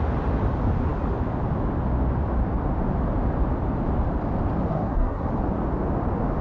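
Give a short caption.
Steady city road traffic noise.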